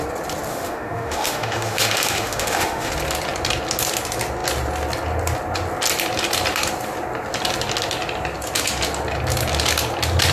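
A small plastic packet of grated cheese crinkling and crackling as it is shaken and squeezed by hand, in irregular light clicks throughout.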